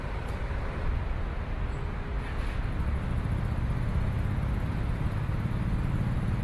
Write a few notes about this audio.
Environmental sounds, The house has been demolished, Now become a temporary park, The future will be built into the building, Motorcycle sound, Traffic Sound, Binaural recordings, Zoom H4n+ Soundman OKM II